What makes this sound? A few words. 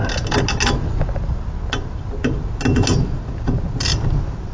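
ratchet wrench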